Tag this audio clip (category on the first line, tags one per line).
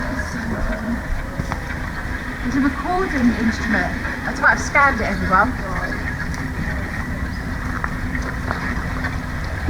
Soundscapes > Nature
sound-installation
artistic-intervention
raspberry-pi
phenological-recording
alice-holt-forest
natural-soundscape
weather-data
Dendrophone
field-recording
nature
data-to-sound
soundscape
modified-soundscape